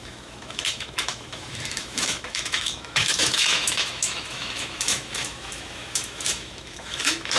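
Clear vinyl transfer tape crackling as it is peeled off a stencil and rolled up by hand: irregular crinkles and ticks, thickest about three to three and a half seconds in.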